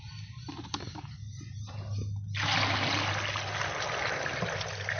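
Water pouring from a plastic jug onto sweet potatoes in a cooking pot, starting about two seconds in and running steadily until near the end. Before the pour, small clicks and knocks of the jug being handled.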